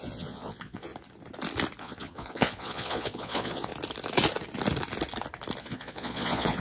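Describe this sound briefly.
Clear plastic packaging bag crinkling and rustling as a novelty AirPods case is pulled out of it by hand, in two long stretches with a pause between.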